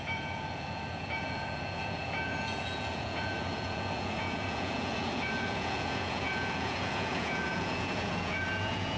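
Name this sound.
diesel locomotive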